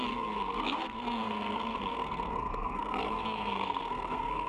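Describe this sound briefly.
Motocross dirt bike engine heard up close, its revs rising and falling over and over as the throttle is opened and closed through the track's straights and turns.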